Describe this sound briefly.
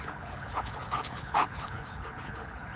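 German Shepherd dogs at play, a puppy among them, giving a few short yips.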